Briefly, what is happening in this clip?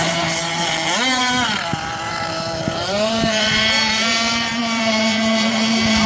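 Radio-controlled boat's motor running on the water: a steady, high-pitched whine over a hiss.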